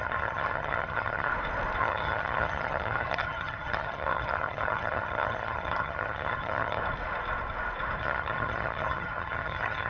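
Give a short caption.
Steady rush of wind and road noise on a GoPro camera carried on a bicycle ridden at race speed.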